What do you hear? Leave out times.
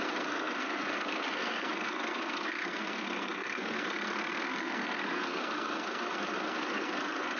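Engine running steadily.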